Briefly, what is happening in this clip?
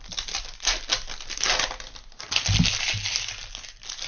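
Trading card pack wrappers being torn open and crinkled by hand, a continuous uneven crackle with brief pauses between packs and an occasional soft knock as the cards and packs are handled.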